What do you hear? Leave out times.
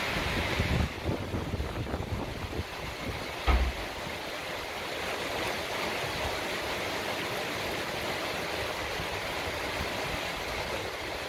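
Heavy rain pouring steadily, a dense, even hiss of downpour.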